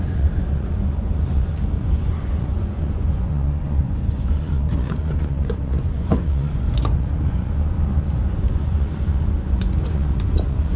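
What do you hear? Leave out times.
A steady low rumble throughout.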